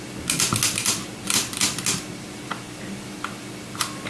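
A run of small, sharp metal clicks, several in quick succession about half a second in and a few more spaced out after, as the bayonet mount of a Nikkor-P Auto 105 mm f/2.5 lens is fitted and worked into place by hand.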